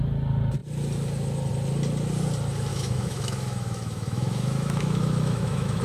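A motor running steadily at an even pitch, with a brief drop in the sound about half a second in.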